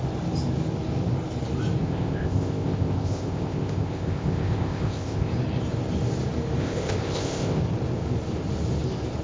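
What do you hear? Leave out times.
Scania L94UB single-decker bus on the move, heard from inside: the steady rumble of its five-cylinder diesel engine and the road, with a few clicks and rattles.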